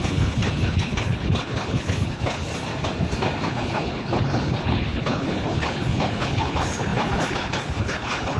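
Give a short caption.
Passenger express train running at speed, heard from a coach window: wheels clattering over the rail joints.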